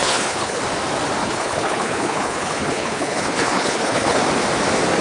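Sea surf breaking and churning against coastal rocks: a steady rush of white water, with a brief surge just after the start.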